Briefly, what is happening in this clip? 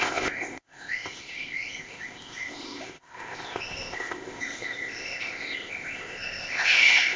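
A flock of domestic pigeons cooing.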